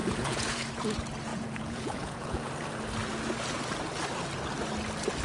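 Sea water sloshing and splashing among shoreline boulders, a steady wash with a few small splashes, over a faint steady low hum.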